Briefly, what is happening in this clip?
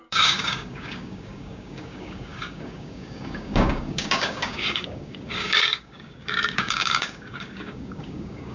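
Supplement capsules rattling out of a plastic pill bottle into a palm, in several short bursts of clicking.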